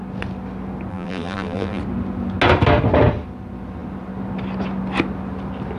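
Metallic clattering as a 4L60E transmission's aluminium valve body is set down on the transmission case: a quick cluster of clinks about two and a half seconds in, with a few light clicks before and after. A steady low hum runs underneath.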